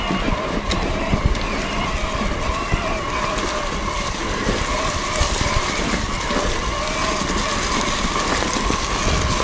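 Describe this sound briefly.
Riding noise from a bicycle on the move: a steady, slightly wavering hum for most of the stretch.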